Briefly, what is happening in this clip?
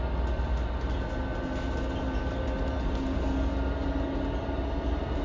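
Inside a 2012 New Flyer C40LF transit bus under way, its Cummins Westport ISL G natural-gas engine running with a deep, steady rumble.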